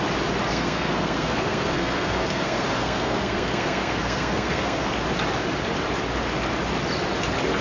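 Steady seaside ambience: an even wash of noise with a low, wavering rumble, the blend of wind and distant ocean surf.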